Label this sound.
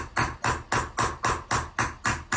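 hammer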